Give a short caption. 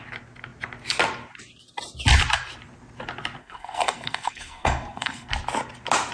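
Hard plastic shell pieces of a Dye LTR paintball hopper being handled and fitted back together: scattered clicks, taps and rubbing, with a few louder knocks.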